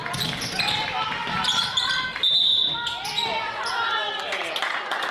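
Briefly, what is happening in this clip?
A basketball bouncing on a wooden gym floor during play.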